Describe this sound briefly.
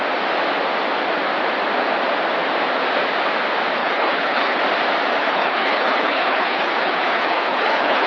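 Ocean surf: a steady, even rushing of water with no separate wave crashes standing out.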